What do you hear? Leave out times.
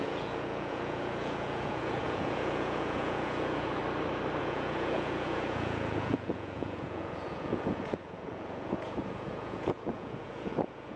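Vehicle engine running steadily with wind rushing over the microphone.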